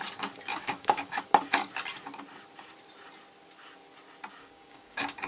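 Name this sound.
metal tools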